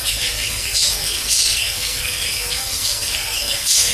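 Birds chirping: two short high chirps about a second in and another near the end, over a thin steady high-pitched tone.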